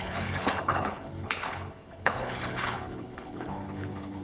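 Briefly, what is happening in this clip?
Slotted metal ladle stirring fried foxnuts and dry fruits through hot jaggery syrup in a metal kadai: wet scraping and sloshing, broken by several sharp knocks of the ladle against the pan.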